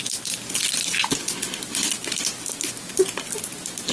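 Warheads sour candy wrappers crinkling as fingers work them open: a steady string of small, irregular crackles.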